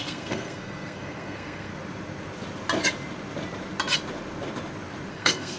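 Spatula scraping and clanking against a wok as udon noodles and vegetables are tossed in a stir-fry, with a few sharp clanks spaced about a second apart over a steady hiss.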